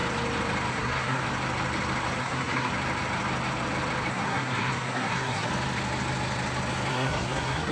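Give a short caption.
Engine of a motorized outrigger passenger boat running steadily.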